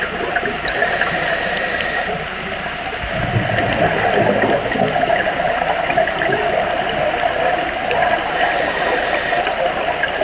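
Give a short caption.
Underwater ambience from a scuba diver's regulator: gurgling exhaled bubbles.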